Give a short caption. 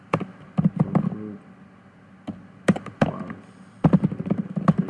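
Typing on a computer keyboard: irregular keystroke clicks, coming in quick runs with short pauses between them.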